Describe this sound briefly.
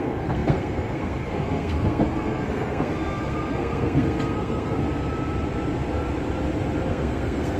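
Hankyu 7000 series electric train's traction motors and gears running under IGBT field-chopper control.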